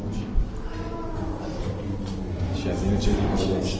Visit to the Dambovicioara Cave, led by a 14 yr old girl.
Romania, June 2011